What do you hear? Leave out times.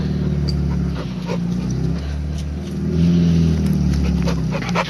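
Suzuki Samurai's four-cylinder engine revving in repeated surges that rise and fall as it crawls up a rock ledge.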